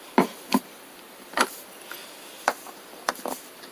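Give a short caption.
Scattered light clicks and taps from handling a small plastic bottle of fluid acrylic paint and a paintbrush: the bottle is picked up.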